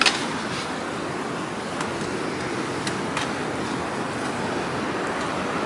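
Steady rushing wind noise on the microphone, with a few sharp clicks, cutting off abruptly near the end.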